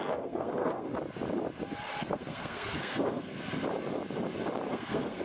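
Strong wind buffeting the microphone in gusts, over the jet engines of an airliner approaching to land; a thin steady engine whine comes in around the middle and holds.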